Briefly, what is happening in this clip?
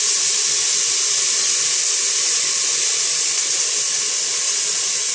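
Hot water poured from a glass kettle into a hot pan of stir-fried abalone.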